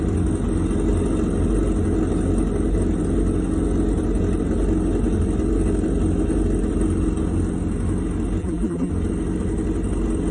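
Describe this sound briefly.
Kawasaki STX-15F jet ski's four-cylinder four-stroke engine idling steadily on a garden flush hose, heard up close inside the open hull. It is being run as a leak test for water entering the hull through the exhaust couplers.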